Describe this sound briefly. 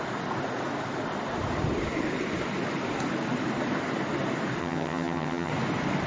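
Waterfall cascades rushing steadily, an even hiss of falling water with no break.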